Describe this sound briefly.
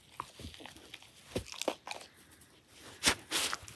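Dachshund chewing and tearing at a plush corduroy toy: irregular soft crunches, clicks and fabric-tearing noises.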